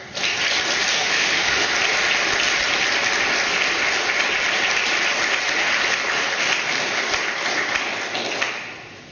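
Audience applauding, starting about half a second in and dying away after about eight seconds.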